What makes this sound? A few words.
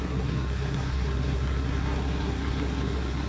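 aircraft engine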